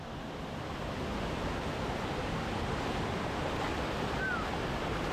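Steady rush of a waterfall: an even wash of falling water, growing slightly louder over the first couple of seconds.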